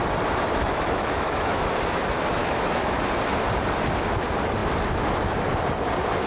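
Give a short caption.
Wind buffeting the microphone over a steady wash of sea waves.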